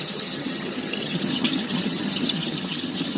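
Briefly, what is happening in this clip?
Kitchen tap running steadily into a stainless-steel sink.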